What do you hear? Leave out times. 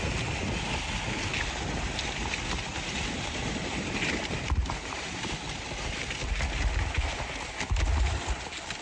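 A sled sliding fast over icy ground: a steady rushing scrape of the sled on the ice mixed with wind buffeting the microphone.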